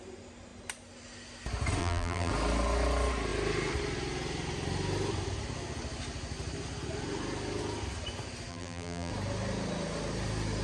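A motor scooter's engine starts about one and a half seconds in and keeps running steadily, after a single click a second earlier.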